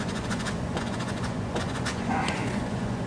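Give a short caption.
Wad of toilet paper rubbed back and forth over drawing paper to blend ink into a soft gray gradation.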